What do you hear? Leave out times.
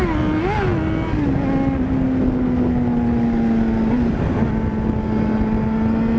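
Yamaha FZ6N motorcycle engine running at a steady cruise under wind rush, its pitch slowly rising and easing.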